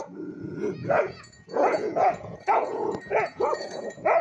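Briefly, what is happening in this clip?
A group of dogs, Tibetan mastiffs among them, barking loudly and almost without pause as they tussle at close quarters, the barks overlapping one another.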